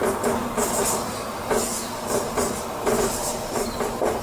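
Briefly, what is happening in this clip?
Marker writing on a whiteboard.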